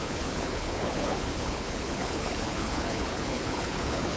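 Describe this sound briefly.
Hurricane-force wind blasting across the camera microphone: a loud, steady rushing roar.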